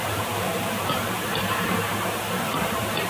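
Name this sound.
ticking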